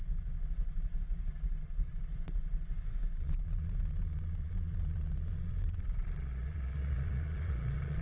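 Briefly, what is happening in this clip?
Can-Am Spyder three-wheeled motorcycle's engine running at road speed, heard from the machine itself with a heavy low rumble.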